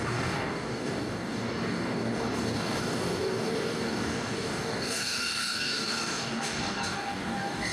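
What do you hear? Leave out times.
R160 subway trains running through an underground station, the wheels and cars making a loud, steady rumble.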